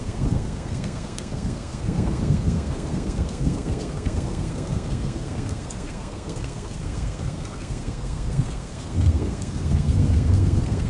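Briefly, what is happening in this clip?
Steady heavy rain with thunder.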